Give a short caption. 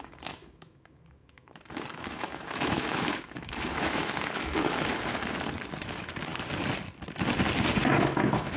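Plastic chocolate-bar wrappers crinkling and rustling as a large bag of mini chocolate bars is opened and handled.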